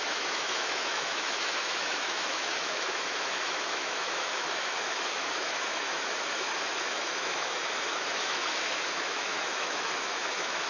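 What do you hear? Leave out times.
Steady rush of fast-flowing water, running without letup.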